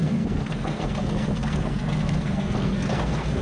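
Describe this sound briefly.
Boat's outboard motor running steadily at low trolling speed, a constant low hum.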